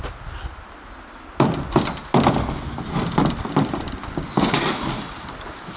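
A string of sharp, irregular knocks and clatters on a canoe hull, over a low steady rumble.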